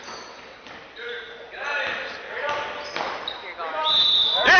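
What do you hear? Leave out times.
A basketball dribbling and bouncing on a hardwood gym floor during play, with players' and spectators' voices and shouts echoing around the gymnasium.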